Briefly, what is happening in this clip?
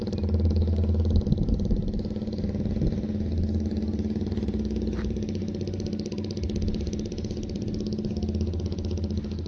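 A motor vehicle engine idling steadily, with a steady hum and a fast, even pulsing.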